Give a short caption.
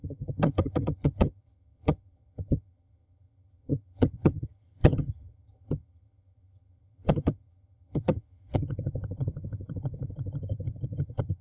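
Typing on a computer keyboard.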